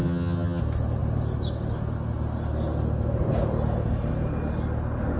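Airbus H145 helicopter in flight overhead: a steady low rotor and engine drone that grows slightly louder.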